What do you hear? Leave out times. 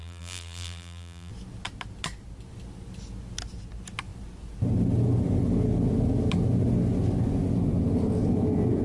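A few faint clicks.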